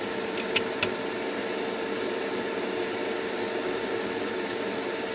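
Hobby spray booth extraction fan and airbrush compressor running together: a steady whirring hum over a rush of air. A few short clicks come about half a second in.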